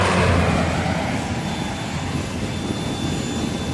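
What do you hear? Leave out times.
Embraer EMB-110 Bandeirante's twin turboprop engines and propellers running at high power, with a steady high whine, as the plane climbs out after takeoff.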